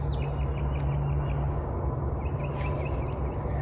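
Outdoor garden ambience: two short runs of quick, high chirps from small birds or insects over a steady low hum.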